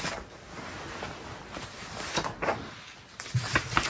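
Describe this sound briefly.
Paper pages of a colouring book being turned one after another, a series of quiet rustling swishes.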